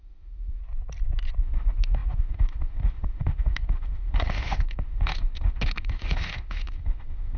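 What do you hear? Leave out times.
Reed stems and tall grass brushing and scraping against a dog-harness-mounted GoPro as a cocker spaniel pushes through dense vegetation: irregular crackling and scraping under a steady low rumble.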